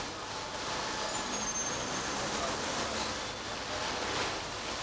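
Busy city road traffic: vehicle engines running and cars moving past, a steady rumble and hiss.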